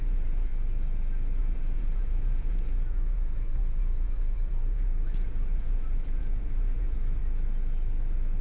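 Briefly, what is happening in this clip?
Vehicle engine running with a steady low rumble, heard from inside the cabin.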